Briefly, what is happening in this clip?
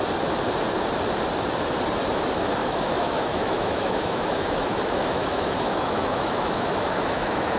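Rain-swollen, muddy river in flood rushing past in a strong, steady torrent of turbulent water.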